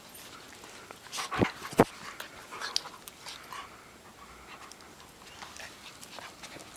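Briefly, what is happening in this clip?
A German Shepherd and a toy poodle playing and scuffling at close range, with panting and small scrabbling clicks.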